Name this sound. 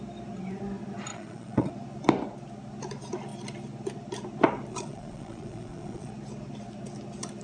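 whisk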